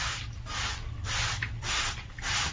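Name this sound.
spray bottle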